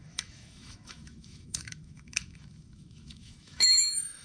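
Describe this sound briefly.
Small clicks, scrapes and rustles of carburetor parts being handled as the main jet is fitted, over a steady low hum.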